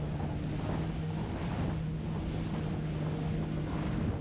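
A Yamaha WaveRunner FX HO Cruiser jet ski's four-stroke engine runs steadily at speed. Wind buffets the microphone and spray and water hiss over it.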